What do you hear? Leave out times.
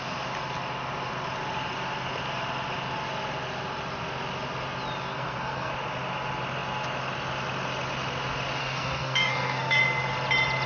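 Diesel locomotive approaching, its engine a low steady hum that slowly grows louder.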